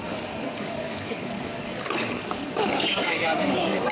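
Low crowd murmur with nearby spectator chatter. A few sharp pops come about two seconds in and again near three seconds: a tennis ball struck by rackets during a rally.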